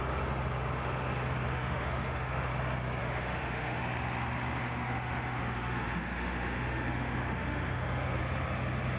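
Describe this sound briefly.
Farm tractor diesel engine running steadily under load while pulling a heavily loaded sugarcane trolley.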